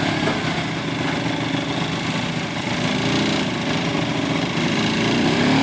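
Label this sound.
ATV engine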